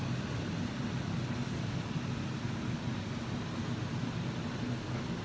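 Steady hum and hiss in a home kitchen, with teriyaki sauce simmering and bubbling in a non-stick frying pan on a gas burner as it is spooned over the salmon.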